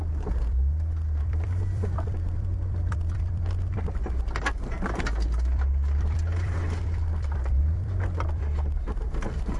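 Jeep Cherokee XJ engine running as a low drone, heard from inside the cab, while branches and leaves scrape and slap against the windshield and body. Short knocks and rattles come at irregular intervals.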